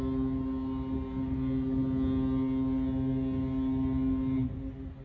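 An oil tanker's horn sounding one long, steady blast as a fog signal. It cuts off about four and a half seconds in, and a fainter echo trails after it.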